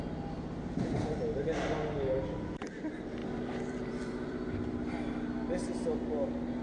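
Indistinct talking over a steady hum, with a sharp click about three seconds in and a brief louder burst near the end.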